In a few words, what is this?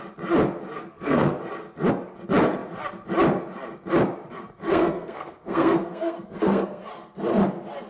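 hand saw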